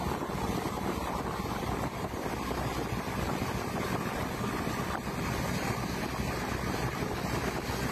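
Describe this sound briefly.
Boat engine running steadily with the rush of water and wind, heard from aboard a small boat under way.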